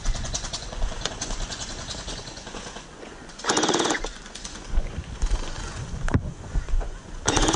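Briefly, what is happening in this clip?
M249 gel blaster firing on full auto.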